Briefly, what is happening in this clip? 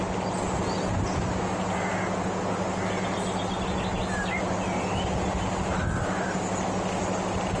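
Looped outdoor ambience: a steady hiss and low hum with short bird calls and soft low thumps.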